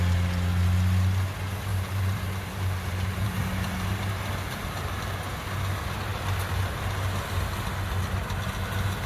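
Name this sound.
combine harvester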